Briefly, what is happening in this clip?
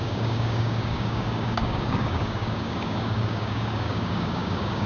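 Distant Pilatus PC-12/45 single-engine turboprop with a four-bladed propeller cruising high overhead.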